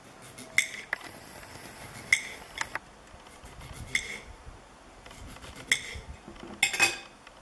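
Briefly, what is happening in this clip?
A kitchen knife clinking against a ceramic plate while a tomato is sliced over it: about eight sharp, ringing clinks at irregular intervals.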